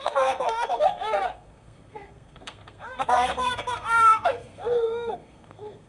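Baby laughing in two high-pitched bursts of over a second each, then a shorter laugh. The laughter comes as a menu card is flapped in front of his face.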